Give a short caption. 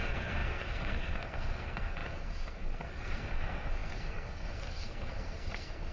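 Wind buffeting the microphone of a camera riding on a moving bicycle, a steady low rumble, with scattered light clicks and rattles from the bike rolling over paving stones.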